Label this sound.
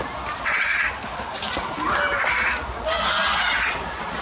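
goose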